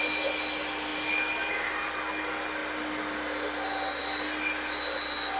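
Power drill running steadily, spinning an engine valve chucked in it while a shop rag is held against the valve head to wipe it clean during refinishing.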